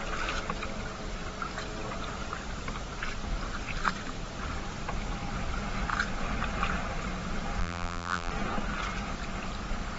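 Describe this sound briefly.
Water lapping and splashing against the plastic hull of a Pungo 140 kayak moving through choppy water. A steady low rumble of wind and water runs under it, with many small scattered splashes and drips, heard through a deck-mounted GoPro's housing.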